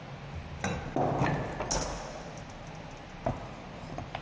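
Wooden workpieces of a T halving joint knocking and clacking as they are taken apart and set down on a workbench: a few sharp knocks, the loudest just over a second in, then fainter clicks.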